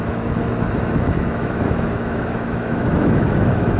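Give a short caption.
Motor scooter riding along a town street: the engine hums at a steady pitch under road noise and wind on the microphone.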